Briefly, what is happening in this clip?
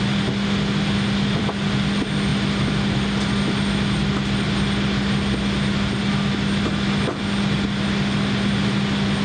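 Steady cabin noise aboard an Embraer E170 standing at the gate before pushback: an unchanging drone with a strong low hum running throughout.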